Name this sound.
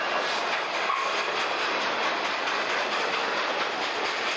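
freight train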